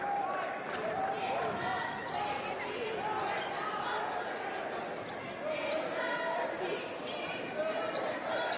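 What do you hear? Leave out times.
Basketball dribbling and bouncing on a hardwood gym floor during play, heard through continuous spectator chatter and crowd noise that echoes in a large gym.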